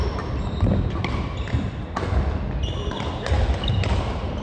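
Badminton rally: rackets striking the shuttlecock in a string of sharp smacks about every half second to a second, with shoes squeaking briefly on the court floor.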